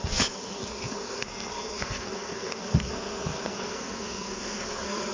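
A mass of honey bees, freshly poured out in front of a hive, buzzing steadily as they crawl in to settle it. A short knock about half a second in and a sharp low thump a few seconds later.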